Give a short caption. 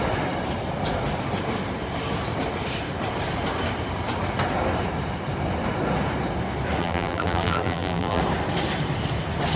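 A GB Railfreight Class 66 diesel locomotive.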